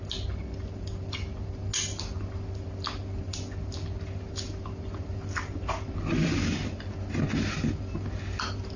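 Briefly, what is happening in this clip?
A person chewing a mouthful of food with the mouth closed, close to the microphone, with short wet clicks and smacks scattered throughout.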